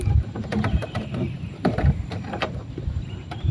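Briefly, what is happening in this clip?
Irregular knocks, bumps and clatter from handling gear on a small wooden fishing boat.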